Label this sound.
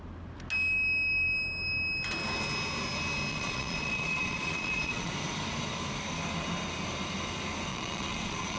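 induction heater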